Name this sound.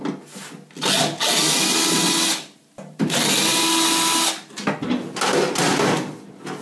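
power drill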